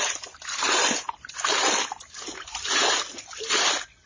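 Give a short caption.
Muddy water being scooped with a metal bowl and thrown out of a shallow pool.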